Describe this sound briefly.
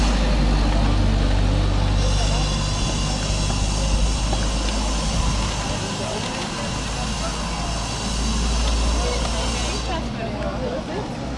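City street ambience: a steady low rumble, from traffic or wind on the camera microphone, under the voices of passers-by.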